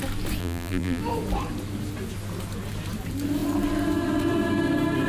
first performance of the cologne based filmhaus choir conducted by guido preuss - recording 02
soundmap nrw - social ambiences and topographic field recordings
Nordrhein-Westfalen, Deutschland, European Union